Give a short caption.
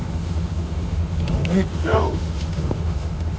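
American bison grunting at irregular intervals as the herd mills around close by, over a steady low hum.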